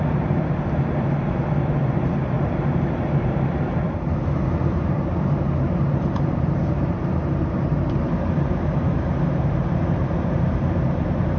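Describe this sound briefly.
Steady cabin noise heard from inside a Boeing 737-800 airliner.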